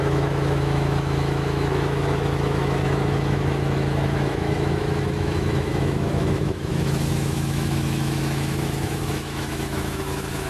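A pressure washer's engine running steadily, joined about halfway through by the loud hiss of the high-pressure water spray.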